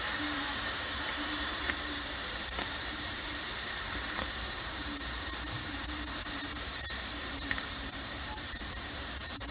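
Steam hissing steadily out of the pressure-release valve of an Emsan clip-on pressure cooker, turned to steam release after cooking. The hiss slowly fades as the pressure inside drops.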